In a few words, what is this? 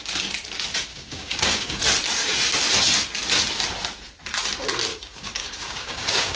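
wrapping paper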